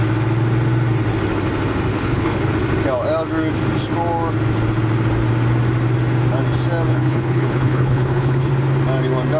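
Car engine running steadily, heard from inside the cabin as a low hum. The hum steps up in pitch about one and a half seconds in and drops back near the end.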